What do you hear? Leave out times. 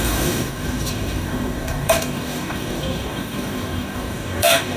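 Kitchen clatter: a wooden rolling pin knocked down on a stone counter.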